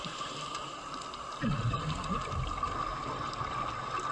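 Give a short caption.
Underwater sound from a diving camera.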